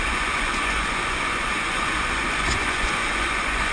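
Steady rush of fast-flowing floodwater in a creek, an even hiss, with one light knock about two and a half seconds in.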